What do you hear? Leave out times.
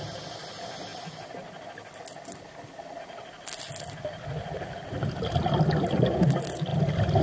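Scuba diver breathing through a regulator underwater: a short hissing inhale.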